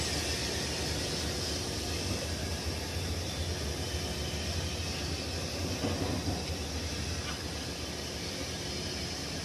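Steam locomotive No. 85 Merlin, a GNR(I) V class 4-4-0, moving slowly along a station platform with a steady hiss of steam. The sound fades slightly as it draws away.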